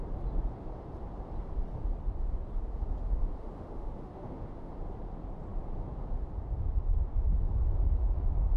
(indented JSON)
{
  "title": "Marina Serra LE, Italia - Marina Serra Parking Open Space 30092015 18.00hr",
  "date": "2015-09-30 18:00:00",
  "description": "Windy afternoon by the sea...",
  "latitude": "39.91",
  "longitude": "18.39",
  "altitude": "8",
  "timezone": "Europe/Rome"
}